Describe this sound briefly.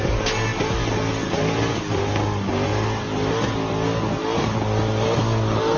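Car doing a burnout: the engine is revved hard, its pitch rising and falling over and over, while the tires spin.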